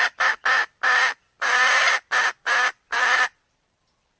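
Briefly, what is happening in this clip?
Recording of a wild rooster's call played as a lure for wild cocks.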